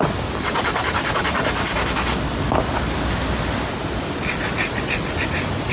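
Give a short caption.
Hand nail file rasping back and forth across an artificial nail in bursts of quick, evenly spaced strokes, cleaning up the nail before the artwork. Two sharp clicks sound in the latter half.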